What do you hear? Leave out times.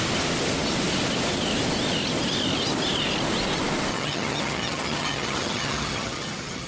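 Small waves washing onto a sandy beach, a steady surf hiss.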